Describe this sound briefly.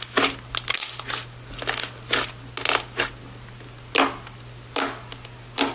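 Thick clay slime being kneaded and poked by hand: a string of sharp, wet pops and squelches at irregular intervals.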